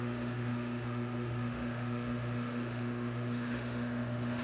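Microwave oven running with a steady electrical hum, heating an ingredient only until it just starts to melt so that it won't burn.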